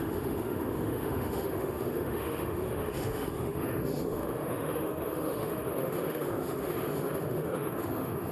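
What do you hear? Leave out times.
Belgian Air Force F-16 fighter jet flying past.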